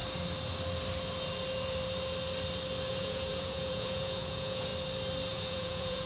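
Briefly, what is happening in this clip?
Water cascading from an automatic car wash's overhead curtain onto the windshield and roof, heard from inside the car: a steady rushing wash with a constant pitched hum underneath.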